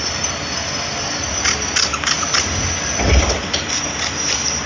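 Sheet of construction paper being handled, with a few short rustles and clicks about two seconds in and a low bump a little after three seconds.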